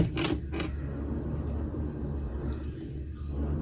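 A steady low mechanical drone, described as very noisy, with a few light clicks from handling craft materials in the first second.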